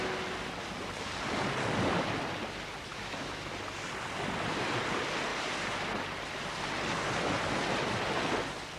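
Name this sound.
waves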